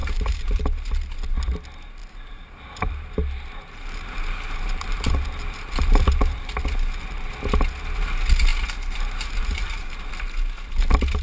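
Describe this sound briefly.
Downhill mountain bike ridden fast over a rocky trail, heard from a helmet mic: wind buffeting the microphone in gusts, with the bike rattling and tyres knocking over rocks.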